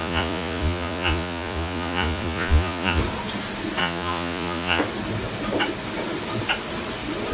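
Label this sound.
clock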